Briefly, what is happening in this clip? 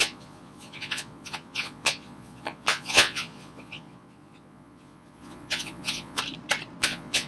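Tarot cards being handled and laid out: a string of sharp, irregular card snaps and clicks.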